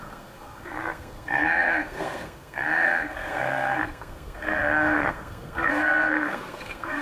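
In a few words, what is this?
tamaraw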